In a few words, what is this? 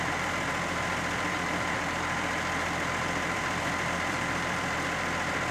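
tractor engine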